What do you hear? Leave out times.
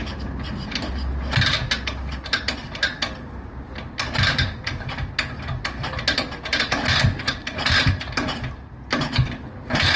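Pannonia 250 single-cylinder two-stroke motorcycle being kick-started with the choke on.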